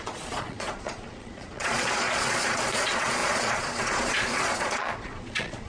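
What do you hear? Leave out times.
Roller blinds being raised by their pull chains.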